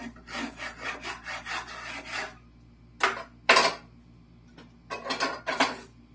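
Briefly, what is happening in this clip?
A cleaver sawing back and forth through a crusty baguette on a wooden cutting board, in several bursts of quick scraping strokes.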